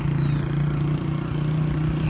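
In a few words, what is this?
engine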